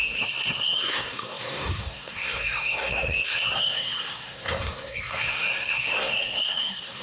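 Forest wildlife calling: a short call of quick notes, rising slightly in pitch, repeated about every three seconds over a steady high insect whine. Footsteps on a paved path sound along with it.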